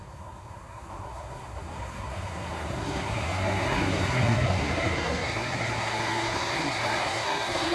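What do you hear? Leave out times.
Diesel-hauled freight train passing through a station.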